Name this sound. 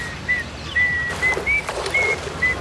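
whistling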